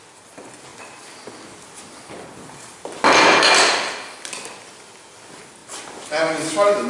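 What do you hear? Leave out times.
Wooden training knives being thrown and caught around a circle of people.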